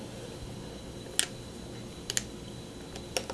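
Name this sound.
shifter parts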